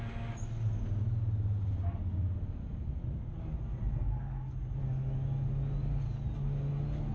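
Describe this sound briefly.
Turbocharged Mazda 13B rotary engine of an RX-8 race car running hard on track. Its pitch climbs under acceleration and drops back sharply at each gear change or lift, several times over.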